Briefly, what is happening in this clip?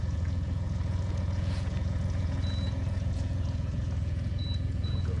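Boat motor running with a steady low hum.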